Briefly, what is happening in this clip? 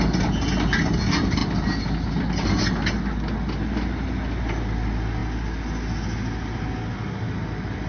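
Cat 313F L GC hydraulic excavator's diesel engine running steadily as the machine swings and works its boom and bucket.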